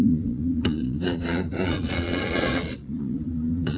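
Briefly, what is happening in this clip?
Billhook blade being drawn across a sharpening stone in long, repeated scraping strokes.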